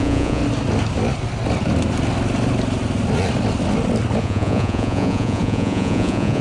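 Dirt bike engine running at steady low throttle on a rough trail, heard from on the bike; the revs ease off briefly about a second in, with a few knocks, then pick back up.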